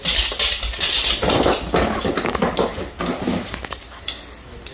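A miniature schnauzer's claws clicking on a hard floor as it walks about, the clicks thinning out over the last second or so as it comes to a stop.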